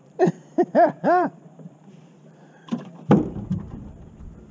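Four short hooting calls, each rising and then falling in pitch, the last one longest, followed about three seconds in by a single heavy thump.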